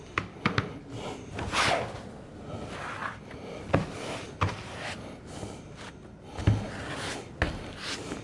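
Wide wooden-backed brush scrubbing glue across a wooden panel in irregular rubbing strokes, with a few sharp clicks and knocks as the glue bottle and brush are handled.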